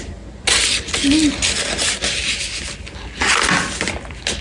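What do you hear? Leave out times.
Paper rustling and sliding as the heavy, dyed pages and tucked cards of a chunky handmade paper journal are handled and a page is turned: several short swishes.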